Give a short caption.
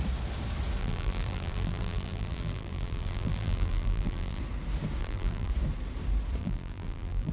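Heavy rain drumming on a vehicle's roof and windshield from inside the cab while driving through a thunderstorm, over a constant low rumble.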